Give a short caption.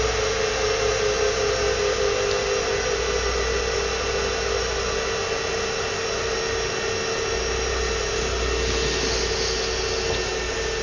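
Dell PowerEdge R210 II 1U rack server's cooling fans running during start-up and the power-on self-test: a steady whir with a hum whose pitch sinks slowly as the fans ease down from full speed.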